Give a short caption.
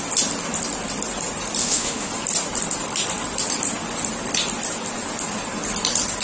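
Steady rain falling.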